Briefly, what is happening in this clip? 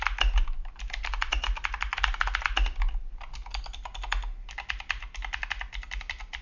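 Keychron K2 (V2) mechanical keyboard with clicky blue switches being typed on at a quick steady pace: a dense run of key clicks broken by a few brief pauses.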